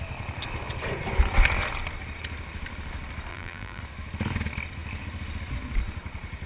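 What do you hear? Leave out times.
Dirt bike engine heard from the rider's helmet.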